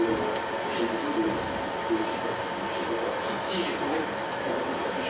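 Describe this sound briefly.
Knife slicing sausage held in the hand, the pieces dropping into a glass bowl with a few light clinks. A steady faint hum runs underneath.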